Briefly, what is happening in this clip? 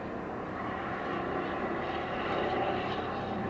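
A motor vehicle's engine running steadily.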